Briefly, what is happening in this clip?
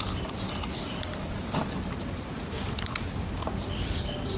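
Scattered small clicks and taps of plastic wire connectors and a circuit board being handled and plugged together inside a plastic security camera housing.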